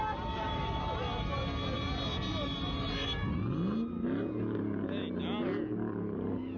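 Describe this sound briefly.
Muscle-car engines running among people shouting.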